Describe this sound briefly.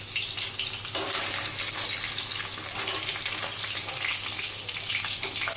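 Fish pieces sizzling steadily as they fry in hot oil in a steel kadai, with occasional light clicks of a metal spatula against the pan as the pieces are turned and lifted out.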